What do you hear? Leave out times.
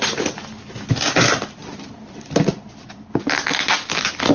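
Plastic shrink-wrap film crinkling and tearing as it is peeled off a cardboard box by hand, in irregular spells.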